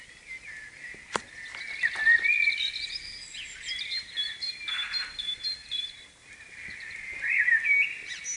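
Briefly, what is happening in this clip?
A songbird singing at night.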